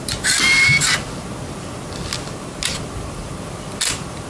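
Canon EOS autofocus film SLR's built-in motor whirring for about half a second as it winds the film on, then a few sharp clicks of the shutter and mirror, the last one loudest.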